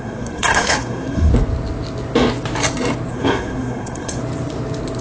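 Small hard plastic action-figure armor pieces clicking and rattling as they are handled, in several short bursts, the loudest about a second in and a last single tick past the middle.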